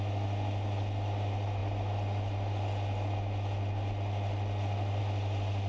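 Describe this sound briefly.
Motorcycle engine running at a steady speed with a constant, even drone.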